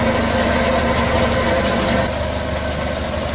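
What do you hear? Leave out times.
Electric motor driving a puffed-rice extruder through a belt, running steadily with an even hum.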